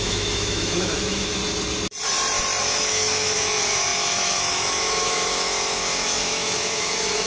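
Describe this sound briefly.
A circular saw blade on a stone-cutting saw grinding through a block of nephrite jade, a steady whine over the motor's running noise.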